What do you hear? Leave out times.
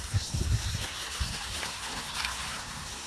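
Water running out of an open garden hose and splashing as a puppy bites at the stream, with irregular dull low thumps.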